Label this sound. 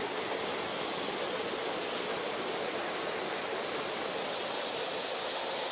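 stream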